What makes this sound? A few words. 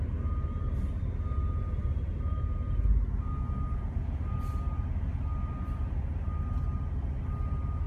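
truck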